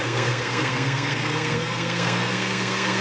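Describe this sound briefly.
Countertop blender running at speed, grinding dried chiles, tomatoes and water into a red salsa.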